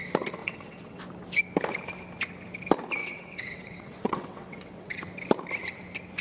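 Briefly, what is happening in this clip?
Tennis rally.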